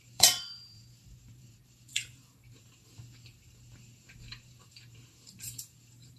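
Dungeness crab shell being cracked and picked apart by hand: a few sharp cracks and clicks of shell, the loudest just under half a second in with a brief ring like shell hitting a dish, another about two seconds in, and smaller ticks after.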